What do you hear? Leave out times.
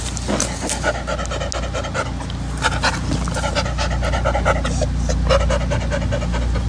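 A dog panting close to the microphone, in quick, uneven breaths.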